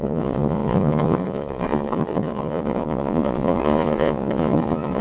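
Luge cart wheels rolling over a concrete track, a steady, rough rumble, with wind on the microphone.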